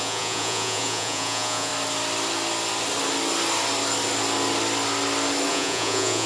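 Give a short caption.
A power tool running steadily and loudly, its pitch shifting now and then.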